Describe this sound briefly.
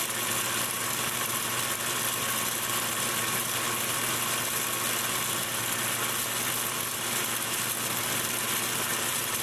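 Atlas 618 bench lathe running steadily, its chuck spinning a small metal rod while the tool takes a light turning cut to bring it down to size.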